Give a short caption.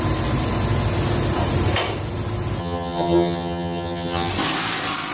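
Hand-held power chipping tool rattling continuously against a ship's steel gangway, knocking off rust.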